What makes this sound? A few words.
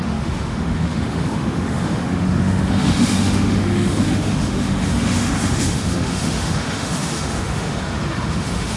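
engine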